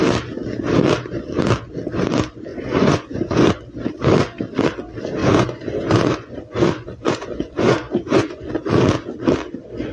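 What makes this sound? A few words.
ice chewing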